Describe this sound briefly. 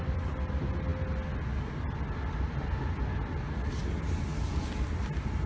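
Northern Class 321 electric multiple unit running along the line, heard from inside the carriage: a steady low rumble of wheels and running gear on the track.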